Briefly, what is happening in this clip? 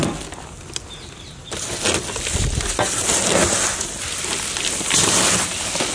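Hands tossing and pressing a dry bread-crumb coating in a steel bowl.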